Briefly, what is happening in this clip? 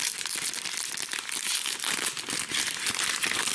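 Metallised foil snack pouch crinkling and tearing as hands pull it open, a dense unbroken crackle.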